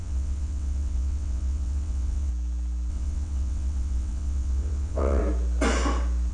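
Steady electrical mains hum in the audio feed, with a few fainter steady overtones above it. About five seconds in, a brief snatch of a man's voice and a short hiss break through.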